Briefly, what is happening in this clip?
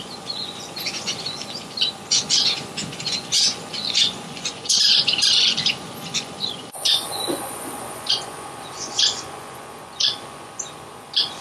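Western kingbirds calling in alarm as they mob a great horned owl: repeated sharp, high chirps, with bursts of rapid chattering.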